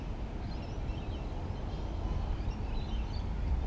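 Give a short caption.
Wind rumbling on the camera microphone, with birds chirping in short, high calls throughout.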